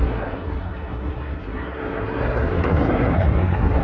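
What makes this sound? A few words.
jet aircraft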